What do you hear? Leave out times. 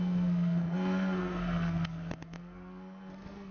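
Honda Civic EK9 race car's engine heard from inside the cabin at full throttle on track. The note climbs steadily in pitch.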